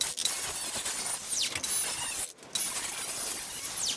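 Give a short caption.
Cordless angle grinder's cut-off wheel cutting through square steel tubing.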